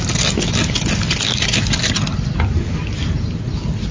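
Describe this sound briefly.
Hand squeegee wiping water off a wet car windshield in quick scraping strokes.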